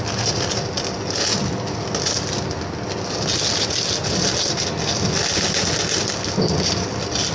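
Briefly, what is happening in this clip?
Clear plastic covering a hand, crinkling and rustling in short, irregular bursts as grated cassava dough is pressed and shaped into a ball in the palm.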